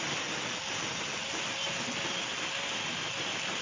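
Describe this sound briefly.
Handheld angle grinder switched on with a sudden start, grinding a fresh weld and rust off a steel air pistol part: a steady hissing grind over a motor whine whose pitch wavers.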